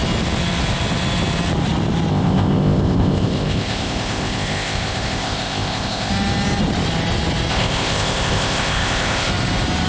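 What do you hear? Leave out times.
125cc TM two-stroke superkart engine running hard at speed, its note climbing steadily and dropping back several times.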